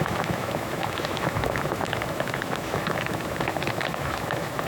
Spathyphyllum, Riga Botanical Gardensl
Plant recording made for White Night, Riga 2011.